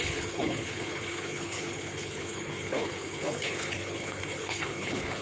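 Steady low electrical hum with a few faint soft taps and scrapes as ground cashew-almond paste is scraped by hand from one steel mixer jar into another holding milk.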